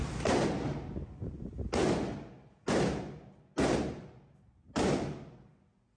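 Five shots from a Hi-Point 995 9mm carbine, about one to one and a half seconds apart, each followed by a fading echo.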